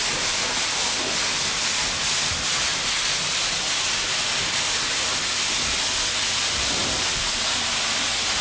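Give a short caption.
Spray foam gun spraying foam insulation into floor joist bays.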